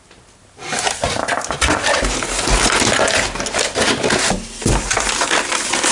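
Cardboard firework battery boxes being handled and lifted out of a corrugated cardboard shipping box: scraping, rustling and knocking of cardboard on cardboard, with two heavier thumps about two and a half and four and a half seconds in. It starts after about a second of quiet.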